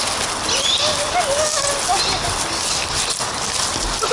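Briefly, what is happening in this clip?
Footsteps crunching on dry eucalyptus bark and leaf litter as a group walks, irregular and overlapping. Scattered high, wavering calls sound over them.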